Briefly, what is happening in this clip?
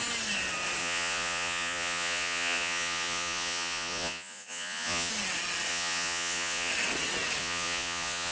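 Jepson dry-cut metal chop saw running and cutting through steel bar stock. There are two cuts.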